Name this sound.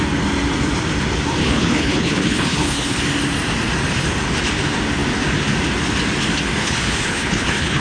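goods train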